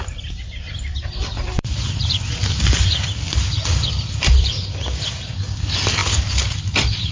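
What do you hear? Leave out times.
Potato fork digging through soft, damp soil, with scraping and rustling, broken by sharp knocks as potatoes are tossed into a plastic basket.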